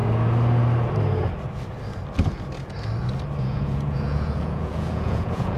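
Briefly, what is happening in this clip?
1954 Rover P4 90's 2.6-litre straight-six pulling away in first gear, heard from inside the cabin, with the straight-cut first gear whining.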